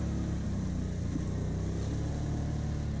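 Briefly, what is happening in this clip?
Kawasaki Brute Force 750 quad's V-twin engine running as it drives along a muddy track.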